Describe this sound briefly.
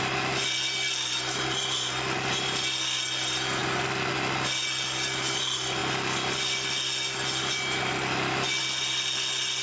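Troy-Bilt four-stroke sidewalk edger, converted to a stump grinder, running at speed while its toothed blade grinds into a stump and roots at ground level.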